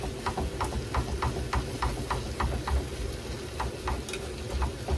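Chopsticks clacking against a frying pan about three times a second as a pan of leftover stir-fried vegetables is stirred, over a steady sizzle.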